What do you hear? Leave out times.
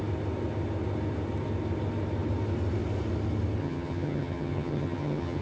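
Hitachi-built State Railway of Thailand diesel-electric locomotive running steadily with a deep, constant engine hum.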